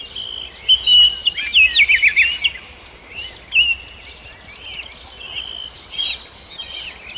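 Several small songbirds singing and chirping, with a loud run of quick chirps about half a second in and fast high trills between the phrases.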